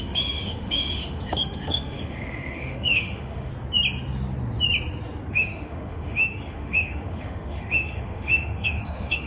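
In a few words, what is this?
bird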